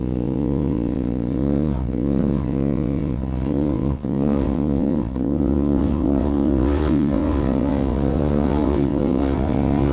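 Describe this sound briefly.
Enduro dirt bike engine running under the rider, its pitch rising and falling over and over as the throttle is worked on a rough, rocky trail.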